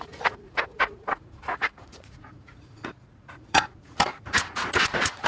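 Pine boards knocking and clacking against each other as slats are laid in place on a wooden frame: a run of irregular sharp knocks, coming thick and fast about four seconds in.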